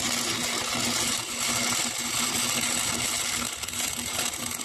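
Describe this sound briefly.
MIG welder arc crackling and sizzling as a bead is stitched along a steel mounting bracket, with the wire feed set too fast by the welder's own verdict.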